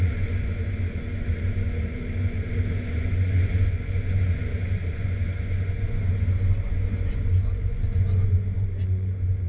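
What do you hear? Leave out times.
Porsche 996 Turbo's twin-turbo flat-six and road noise heard from inside the cabin while lapping a racetrack: a steady low rumble throughout.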